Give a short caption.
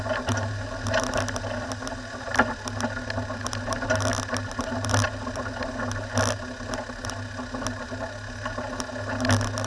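A 4WD vehicle's engine running steadily at low speed over a rough gravel track, with many short knocks and rattles from the vehicle and the stones under the tyres.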